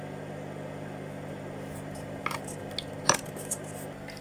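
DC barrel plug being pushed into the controller board of a plywood smart-home kit: a few light clicks and taps, the loudest a little under three and a half seconds in, over a steady low hum.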